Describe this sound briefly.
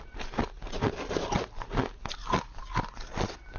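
Hard white ice being bitten and chewed close to the microphone.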